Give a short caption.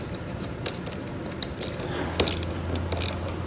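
Scattered light clicks and scrapes of small metal parts as a wire's ring terminal is fitted over a threaded stud on a car battery's positive terminal.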